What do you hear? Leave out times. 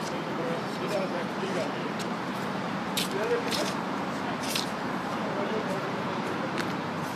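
Busy outdoor transit-station ambience: a steady hum of traffic and background voices, broken by scattered sharp clicks and knocks.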